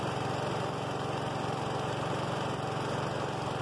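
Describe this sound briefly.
The flathead engine of an Ariens RM830E rear-engine riding mower, running steadily at an even speed just after a cold start.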